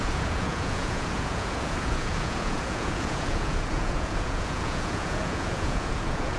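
Steady outdoor rushing noise with a low rumble, like wind or running water, and no clear single event in it.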